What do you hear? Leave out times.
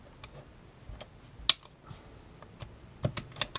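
Pliers nibbling at the metal housing of an oil pressure sensor: irregular sharp clicks and snaps of metal on metal, a few spaced out.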